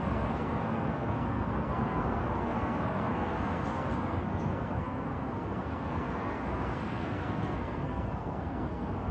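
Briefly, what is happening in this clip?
Steady road traffic.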